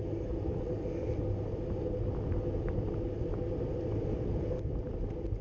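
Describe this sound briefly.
Steady rumble of wind rushing over the camera microphone and road-bike tyres rolling on asphalt, at a group-ride pace of about 40 km/h.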